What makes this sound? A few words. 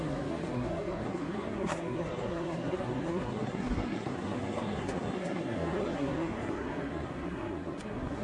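engine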